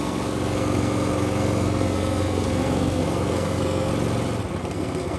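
Motor of a long wooden river boat running steadily under way. About three-quarters of the way in it drops to a lower, more pulsing beat as the engine slows.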